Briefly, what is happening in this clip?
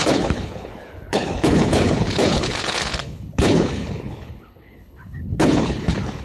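Aerial fireworks shells bursting.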